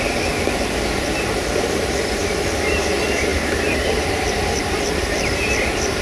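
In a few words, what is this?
birds and insects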